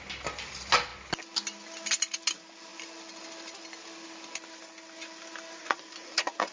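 Scattered clicks and knocks of metal parts being handled: a stainless steel bowl holding a rice-cooker heating element fitted into a tin box, and a nut underneath turned with pliers.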